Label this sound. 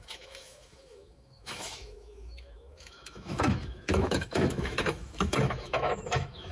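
wrench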